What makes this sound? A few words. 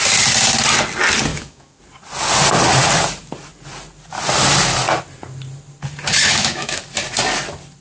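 plastic bag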